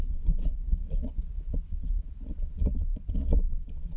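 A spoon stirring glue slime in a plastic bowl just after activator has been added: irregular scraping and clicking of the spoon against the bowl over a steady low hum.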